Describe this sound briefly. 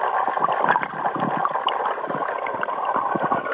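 Water in a trout rearing tank.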